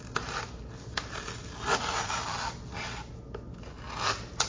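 A knife cutting and scraping through cured urethane foam on a bobcat mannequin form, in several strokes. The longest stroke comes about one and a half seconds in and lasts about a second, and a sharp click follows near the end.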